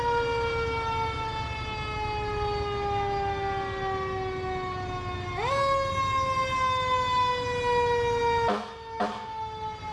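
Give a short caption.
Fire engine siren wailing.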